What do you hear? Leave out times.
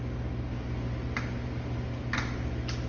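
Metal chopsticks and spoon clinking lightly a few times against a stainless steel bowl as cold noodle soup is stirred, over a steady low hum.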